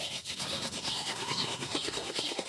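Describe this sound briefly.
Hand-drill friction fire: a wooden spindle spun back and forth between the palms, drilling into a flat wooden hearth board with a steady rubbing, grinding noise.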